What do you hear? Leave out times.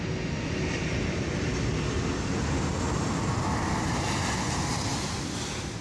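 An aircraft flying over.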